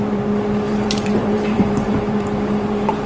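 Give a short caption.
Thick coconut cream being scraped from a can with a silicone spatula and dropped into the liquid curry: soft squishy scrapes and a few light taps over a steady low hum.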